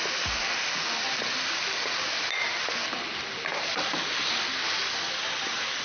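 Coarse green chili paste sizzling in hot oil with garlic and shallots as a wooden spatula stirs it around the frying pan. A sharp tap of the spatula on the pan comes about two and a half seconds in, then a few lighter taps.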